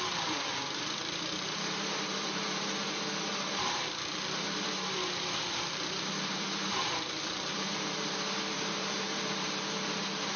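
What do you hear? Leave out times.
Forage chopper (mesin cacah) driven by a small engine, running steadily while corn stalks are fed through its blades. The engine's note sags and wavers briefly several times as bundles are pushed in, with a crackle of stalks being cut.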